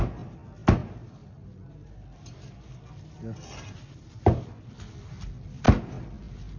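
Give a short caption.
Knife chopping on a cutting board: scattered single strokes.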